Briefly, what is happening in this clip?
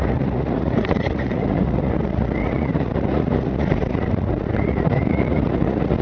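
Wind rushing over the microphone of a skier's body-worn camera during a fast downhill run, with the skis hissing over the snow.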